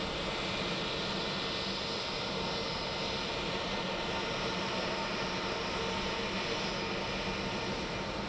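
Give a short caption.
Airbus A321-200 jet engines running steadily as the airliner taxis in, a constant rush of engine noise with a faint whine on top.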